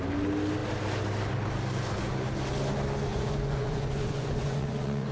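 Small motorboat's engine running steadily under way, rising slightly in pitch about half a second in as it picks up speed, with water rushing past the hull and wind on the microphone.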